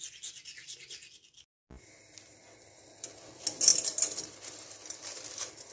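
Quick, even back-and-forth scrubbing strokes of teeth being brushed, cut off abruptly under two seconds in. After a short silence comes faint rustling and handling noise, with a louder noisy spell about four seconds in.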